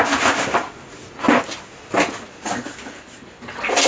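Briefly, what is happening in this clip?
Irregular knocks and clatter of plastic bins, lids and buckets being handled.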